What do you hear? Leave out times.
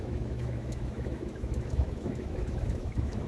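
A boat's motor running with a low, steady hum under wind rumbling on the microphone and water noise.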